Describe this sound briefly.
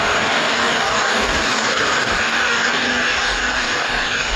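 Brushed electric motor and gearbox of a Traxxas TRX-4 RC crawler whining under a rushing noise, the pitch rising and falling with the throttle, with a few sharp knocks from the chassis.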